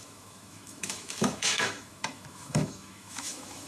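Handling noise of a portable cassette player and its headphone cable being moved about and picked up off a tabletop: a string of light knocks, clicks and rustles, the loudest a little past one and a half seconds in.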